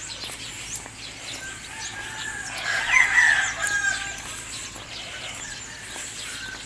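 A rooster crows once, about two and a half seconds in: one call of a second and a half that rises and then holds, over faint steady background noise.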